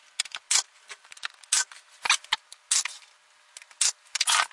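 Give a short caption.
Pneumatic brad nailer shooting brads into wooden door trim.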